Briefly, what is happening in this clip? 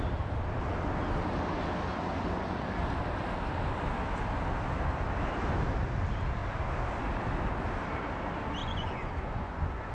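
Wind rushing and buffeting on a GoPro action camera's microphone during a low paraglider glide, mixed with road traffic from the highway below.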